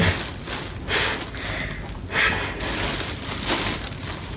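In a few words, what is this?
plastic bag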